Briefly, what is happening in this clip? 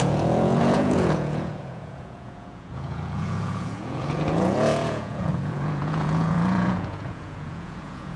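Performance cars accelerating hard one after another, each engine rising in pitch through several upshifts.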